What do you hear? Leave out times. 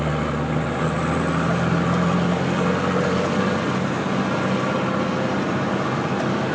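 Nissan TD42 4.2-litre inline-six diesel, turbocharged with a straight-through 3-inch exhaust, pulling hard under load up a hill, heard from inside the cab.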